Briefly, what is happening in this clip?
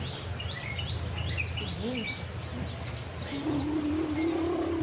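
Birds chirping in quick runs of short, falling notes, with chickens clucking lower down, over a steady low hum.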